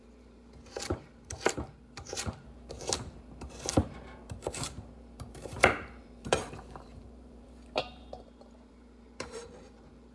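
A chef's knife chopping carrots on a wooden cutting board: irregular sharp knocks of the blade through the carrot onto the board, one or two a second. They start about a second in and thin out near the end.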